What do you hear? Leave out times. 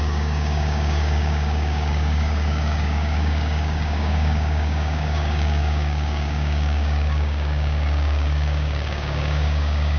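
1972 International Harvester B276 diesel tractor engine running steadily under load at full throttle while pulling a disc harrow, with the harrow's discs scraping through sandy soil.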